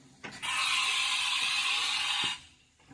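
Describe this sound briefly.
Haas vertical milling machine cycling through tool changes with its umbrella tool changer.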